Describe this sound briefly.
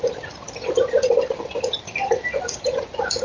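Rain dripping steadily.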